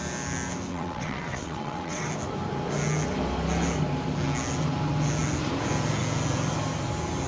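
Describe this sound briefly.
Electric hair clippers running as a barber trims the hair on top of the head.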